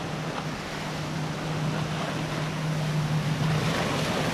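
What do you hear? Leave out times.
Powerboat engines running with a steady hum over the rush of waves and spray.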